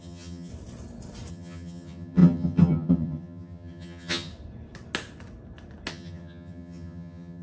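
Seasoning bottles being handled over a bowl: a quick cluster of knocks about two and a half seconds in, then three sharp clicks about a second apart.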